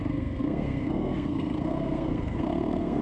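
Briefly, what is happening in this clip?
Dirt bike engine running under load, its pitch rising and falling as the throttle is worked on and off.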